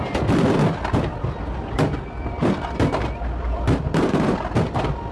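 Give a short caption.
Fireworks display: aerial shells bursting in a rapid run of bangs and crackles, one on top of another.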